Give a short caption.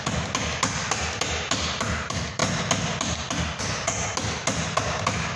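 A hand beating soft gemat dough batter in a bowl.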